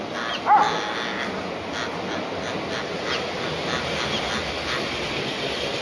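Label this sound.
raven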